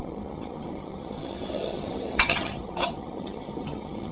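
Aluminium drink can set down on a hard surface: a sharp clink about two and a half seconds in and a lighter knock about half a second later, over a steady low room hiss.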